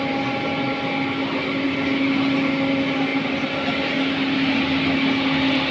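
Small belt-driven rice husking machine running under load as paddy feeds through it, with a steady motor hum over a constant rush of grain. It grows slightly louder about two seconds in.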